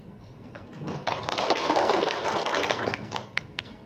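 Audience applauding: a dense patter of many hands clapping that builds about a second in and thins to a few scattered claps near the end.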